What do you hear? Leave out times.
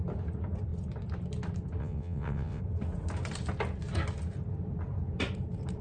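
Scattered small clicks and light rattling as a metal necklace chain is picked up and handled.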